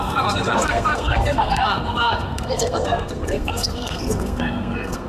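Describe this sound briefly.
Football thumping as it is kicked and bounces on a hard outdoor court, in scattered sharp knocks.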